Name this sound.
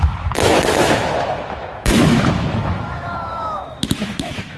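fireworks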